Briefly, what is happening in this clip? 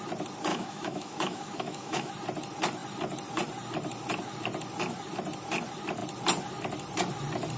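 Epson inkjet printer printing a sticker sheet.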